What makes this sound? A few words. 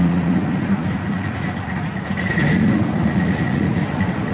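car engine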